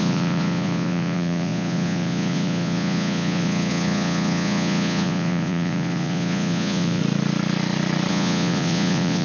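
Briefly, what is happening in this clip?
Old walk-behind rotary lawn mower's small gasoline engine running steadily as it is pushed through tall grass and weeds.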